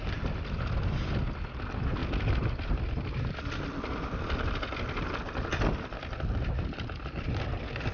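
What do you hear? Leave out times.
Wind buffeting the microphone of a bike-mounted action camera, over the rumble of knobby mountain-bike tyres on a dirt trail.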